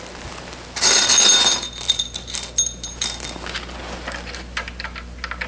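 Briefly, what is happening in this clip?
Small metal screws and nuts clinking and jingling as a hand rummages through them in a small bowl.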